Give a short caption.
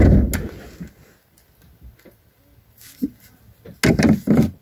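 A few faint knocks.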